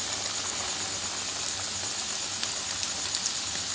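Crumb-coated chicken pieces deep-frying in hot oil: a steady sizzle with a few small crackles.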